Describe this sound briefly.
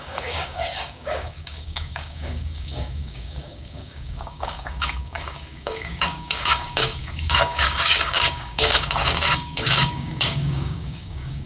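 A metal spoon stirs and beats a raw egg in a stainless steel bowl, clinking against the sides.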